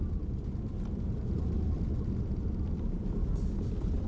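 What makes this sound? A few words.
car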